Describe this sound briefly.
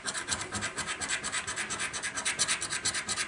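Scratch-off coating on a paper scratchcard being scraped away in rapid, even back-and-forth strokes.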